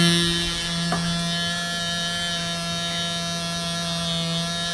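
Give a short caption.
Draught blowing through the gap of a closed door, making a steady low humming tone with many overtones.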